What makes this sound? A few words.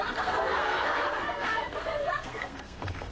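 audience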